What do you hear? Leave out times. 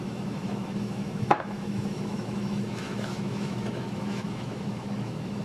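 Large SPAM tins opened with their wind-up keys: the metal strip scraping and creaking as it is rolled off.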